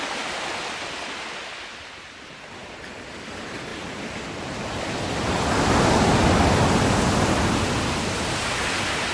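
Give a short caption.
Ocean waves washing in and drawing back in two slow swells.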